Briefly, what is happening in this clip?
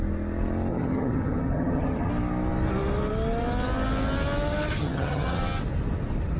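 Honda XL1000 Varadero's V-twin with an aftermarket GPR exhaust accelerating hard.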